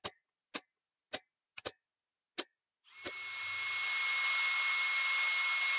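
A series of sharp metal taps about half a second apart as a center punch marks hole positions on a 1/8-inch aluminum plate. About three seconds in, a cordless drill starts and runs steadily with a high whine, boring a screw hole through the aluminum plate.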